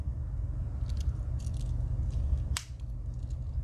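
Metal file/saw of a Victorinox Swiss Army knife being folded shut: a few faint ticks of handling, then one sharp click as the tool snaps closed against its backspring, about three-quarters of the way through.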